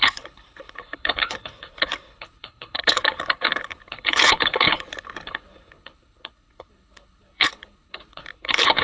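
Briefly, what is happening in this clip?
Airsoft guns firing in repeated short bursts of rapid clicking shots, with a few single shots in between.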